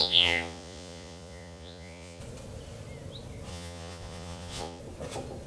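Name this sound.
bird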